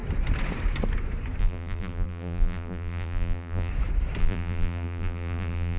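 A moving bus heard from inside at an open window: steady engine and tyre rumble over the concrete, with frequent small rattles and knocks from the bodywork and window bars, and wind buffeting the microphone.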